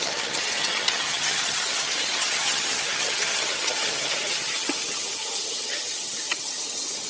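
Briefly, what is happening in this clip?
Kato N-scale SD70MAC model locomotive running on the track after being throttled down: a faint, steady hiss of motor and wheels with a few light clicks, easing off slightly as it slows.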